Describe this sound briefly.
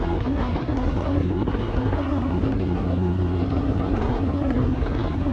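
Motorcycle engine running steadily at low road speed, with wind buffeting the microphone.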